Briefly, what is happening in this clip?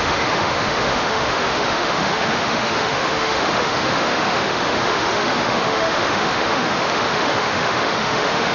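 Torrential rain pouring down in a steady, even hiss.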